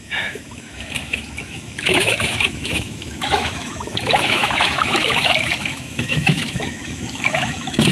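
Water splashing and trickling as a large, wet eel-like fish is handled and set into a styrofoam box, with a couple of sharp knocks near the end as the box's lid is put on.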